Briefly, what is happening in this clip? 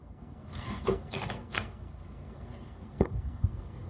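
1941 Royal Companion portable typewriter: paper being fed in and rolled around the platen.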